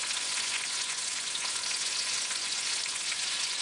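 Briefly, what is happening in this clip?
Herb-rubbed country pork ribs sizzling and crackling as they sear in hot canola oil in an enamelled Dutch oven: the browning stage before braising. The steady sizzle grows a little louder as more ribs go into the pan.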